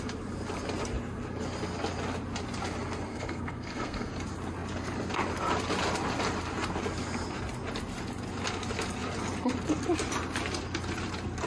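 Pet rats moving about in a wire cage with small scratches and clicks. There is a sharp knock about five and a half seconds in, as a food bowl is set on the metal cage shelf, and a brief cluster of knocks and squeaky sounds a few seconds later.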